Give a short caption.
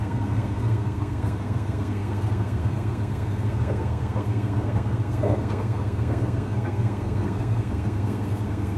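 Bosch front-loading washing machine running.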